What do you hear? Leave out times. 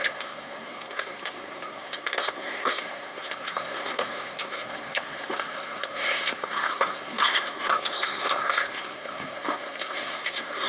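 Utensils clinking and scraping against dishes in irregular, scattered strikes, the sound of serving or eating a meal.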